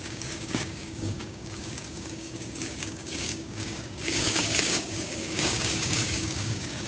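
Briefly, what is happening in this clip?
Dry leaves and stalks crunching and rustling in irregular snaps as dried garden plants are pulled and torn out by gloved hands.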